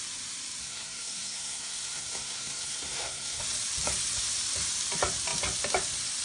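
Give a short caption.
Diced vegetables sizzling steadily in a hot nonstick frying pan.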